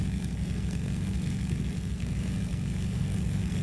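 Nissan RB26DETT twin-turbo straight-six idling steadily, warm and a few degrees short of the temperature where the electric radiator fan switches on.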